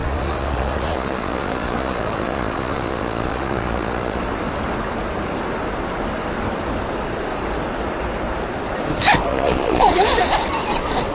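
Fishing reel being cranked steadily, a continuous rasping whir. About nine and a half seconds in there is a sudden sharp hit, then a second or two of busier, wavering sound.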